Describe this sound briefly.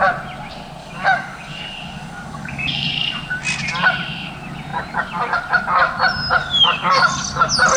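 Geese honking faintly.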